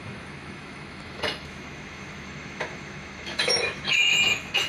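Metal water pump parts clinking as they are handled while an oil seal is fitted over the pump shaft: a few light clinks, then a louder run of ringing metallic clinks near the end.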